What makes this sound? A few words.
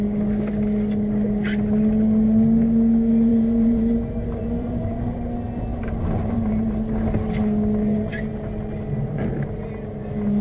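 loader engine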